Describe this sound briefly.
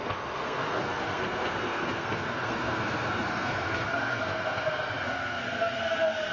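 Sotetsu 11000 series electric train running in alongside the platform, its wheels clacking over the rails and growing louder as it passes close.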